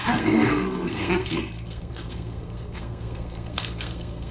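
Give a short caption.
Close-miked wet chewing and lip smacking on rotisserie chicken, with soft mouth clicks.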